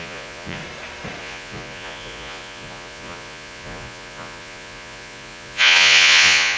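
Compressed air from the spray gun's air line hissing out in a sudden loud burst about five and a half seconds in, fading over a second and a half, as air is let through to the gun. Before it, a steady electrical hum and a few faint handling knocks.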